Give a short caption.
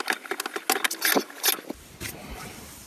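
Metal tapping and clinking on a Record No. 5 bench vise as it is reassembled: a hammer taps a pin into the steel main screw in quick clusters of sharp clicks.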